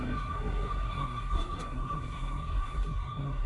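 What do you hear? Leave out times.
Ikawa Line passenger train running, coaches pushed by a diesel locomotive, heard from the front cab: a steady low rumble of wheels on rail.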